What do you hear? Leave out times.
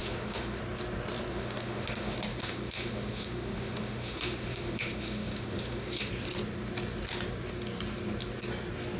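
Origami paper being folded and creased by hand: scattered soft crinkles and crisp little clicks as the sheet is bent and pressed, over a faint steady hum.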